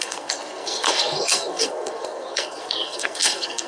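Scattered sharp snaps and cracks of dry twigs and thin branches being handled and broken, the loudest about one and a half seconds in and again near the end.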